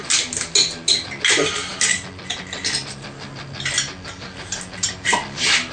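GY6 scooter engine's cylinder being worked off its studs and piston by hand: a scattered series of light metallic clicks and clinks, some briefly ringing, loudest about a half and one and a half seconds in.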